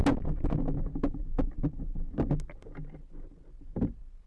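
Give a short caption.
Loud splashing and water rushing over a speargun-mounted camera as it goes from a canoe into the water.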